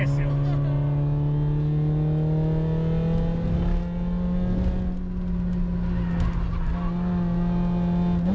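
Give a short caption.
Citroën Saxo Cup race car's engine heard from inside the cabin at speed on track.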